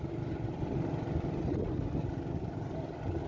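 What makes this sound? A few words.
engine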